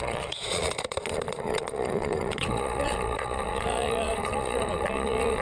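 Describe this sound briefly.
Steady rushing road and wind noise of a touring bicycle riding along a paved highway, picked up by a handlebar-mounted camera.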